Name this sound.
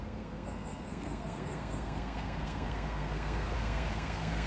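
vehicle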